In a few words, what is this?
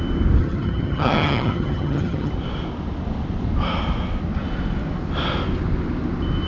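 breathing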